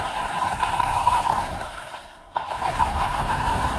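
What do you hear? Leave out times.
WLtoys 144001 RC buggy's brushed electric motor and gear drivetrain whining, heard from a camera on the car.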